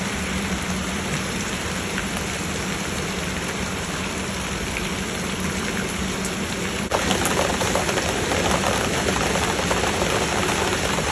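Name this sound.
rain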